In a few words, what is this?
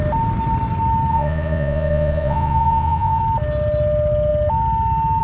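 siren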